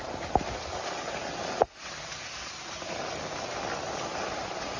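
Heavy rain pouring steadily on a water-covered lane and the surroundings, with two sharp knocks, about half a second in and just before two seconds, the second followed by a momentary dip in the rain sound.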